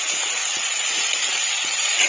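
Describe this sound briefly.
Eggplant pieces frying in fish oil with onion and green chili in a metal wok: a steady sizzle.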